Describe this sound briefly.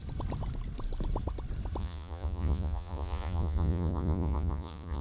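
Water lapping and gurgling against the boat's hull over a steady low rumble.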